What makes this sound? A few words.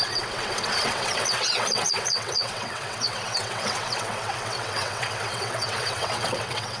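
harbour water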